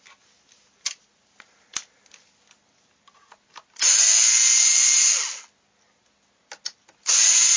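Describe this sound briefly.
Cordless drill/driver backing screws out of a radio's front panel.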